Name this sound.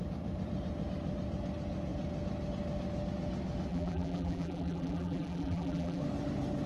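locomotive engine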